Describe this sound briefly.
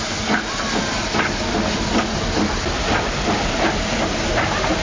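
Walt Disney World Railroad's 4-6-0 steam locomotive No. 3, hissing steadily as steam vents around its cylinders.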